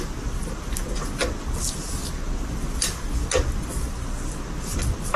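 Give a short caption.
A silicone spatula working thick cookie dough off a stand mixer's flat beater in a steel bowl, with a handful of light, irregular taps and clicks as it knocks against the beater and bowl.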